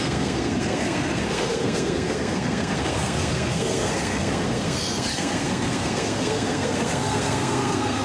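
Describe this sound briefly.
Loaded freight cars of a mixed manifest train rolling past close by: a steady, loud rumble and clatter of steel wheels on the rails.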